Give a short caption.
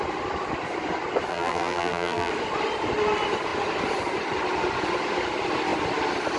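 Tokyo Metro 05 series (sixth batch) subway train pulling into an underground station platform, its wheels and running gear rumbling steadily on the rails, with a held tone over the noise.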